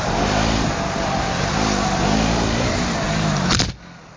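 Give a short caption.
Motorcycle engine running under changing throttle, its pitch rising and falling again and again.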